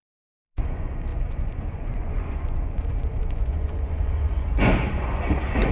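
Silence at first, then the dashcam car's steady road and engine rumble heard from inside the cabin. About five seconds in, a sudden loud collision of two cars just ahead, with a sharp bang of debris about a second later.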